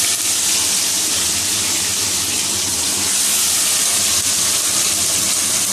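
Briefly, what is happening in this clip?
Marinated chicken pieces sizzling in hot oil in a kadai (wok), just after being tipped in: a loud, steady sizzle.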